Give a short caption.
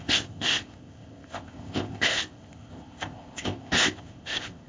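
Mason's steel trowel scraping cement mortar off a concrete floor and flinging it up onto a concrete ceiling.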